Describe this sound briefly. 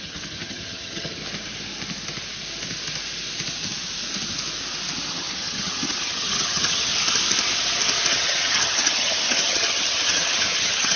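TOMIX N-gauge model of the Kintetsu 80000 series Hinotori six-car train running on the track, its wheels rolling on the rails with a steady hiss.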